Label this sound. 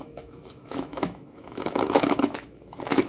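hairbrush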